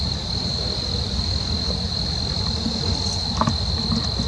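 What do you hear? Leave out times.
Crickets trilling steadily at night in a high, unbroken chorus, over a low rumble of outdoor background noise.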